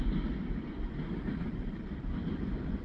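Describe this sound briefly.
Freight train of coal hopper cars rolling past, wheels rumbling and clattering on the rails.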